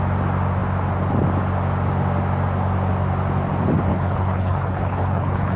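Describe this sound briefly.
Narrowboat diesel engine running steadily at cruising speed, a low even drone, with a few faint knocks.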